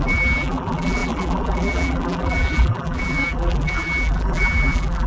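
Vehicle reversing alarm beeping: one high tone repeated evenly about one and a half times a second, over a low engine rumble. The beeping stops near the end.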